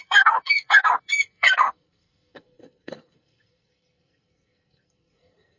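Grey francolin (teetar) calling: a quick run of about six loud notes in the first two seconds, followed by a few faint ticks.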